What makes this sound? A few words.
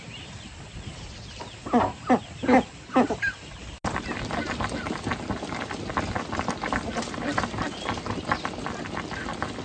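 geese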